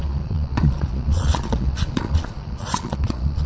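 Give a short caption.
Tennis rally on an outdoor hard court.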